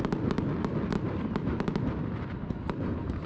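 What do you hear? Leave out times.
Aerial fireworks display going off.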